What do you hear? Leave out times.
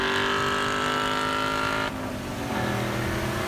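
Dodge Charger's HEMI V8 at full throttle, heard from inside the cabin.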